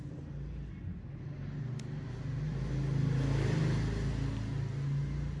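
A motor's low rumble that builds to its loudest about halfway through and then fades away.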